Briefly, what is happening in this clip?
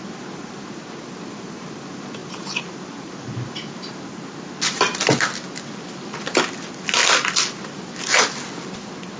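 Food being handled in a kitchen: spells of light rustling and clicking.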